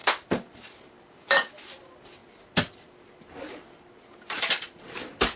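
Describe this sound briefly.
Irregular knocks, clicks and clatters of food and kitchen utensils being handled on a countertop and wooden cutting board, with a faint steady hum beneath.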